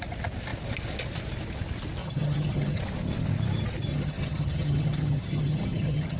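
A steady, high-pitched, unbroken insect trill, such as crickets make at night. A low rumble grows louder about two seconds in, and a few sharp clicks come in the first second or so.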